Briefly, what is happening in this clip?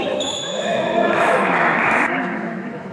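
Voices talking in the background while a table tennis ball bounces, clicking on the table and paddle.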